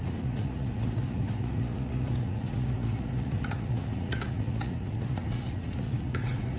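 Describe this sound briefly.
Chopsticks and a spoon clicking against a bowl while two people eat.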